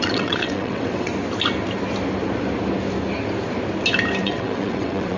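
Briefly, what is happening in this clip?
Wet grated coconut being squeezed by hand in a steel strainer, faint squishing with coconut milk dripping through into the steel bowl below.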